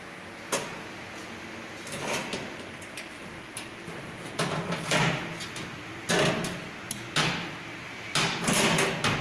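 Irregular clicks, knocks and rubbing noises as the red rotary switch on an ultrasonic humidifier's control panel is turned to switch it on. There is one sharp click about half a second in, and the knocks come thickest in the second half.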